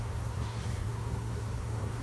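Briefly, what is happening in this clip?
Honeybee colony on an opened hive humming steadily.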